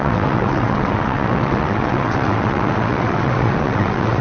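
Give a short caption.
Steady road traffic noise from cars driving past on the street, an even continuous rush.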